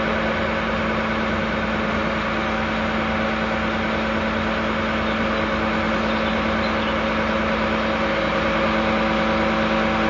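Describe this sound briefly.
Lorry diesel engine running steadily at a constant speed, driving the hydraulics of its truck-mounted crane as a load is lifted off the flatbed.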